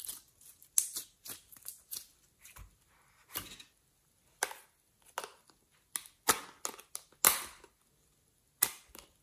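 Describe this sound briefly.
Store-bought slime and its small plastic containers being handled over a bowl: irregular clicks and crackles of plastic lids and packaging being opened, mixed with bursts of slime being squeezed and squished.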